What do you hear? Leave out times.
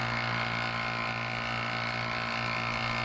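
Electric vacuum pump of a transmission vacuum-test rig running with a steady hum, pulling vacuum through the boost-valve circuit of a 4L80E pump cover under test.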